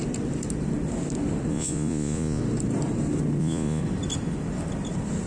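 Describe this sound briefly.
A few light metallic clicks and taps as a hex key and the handle hub parts of a milling machine are worked by hand.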